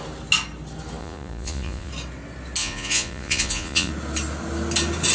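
Scattered metallic clinks and knocks, thickest near the end, over the low rumble of a vehicle engine that grows louder as a van drives up the road.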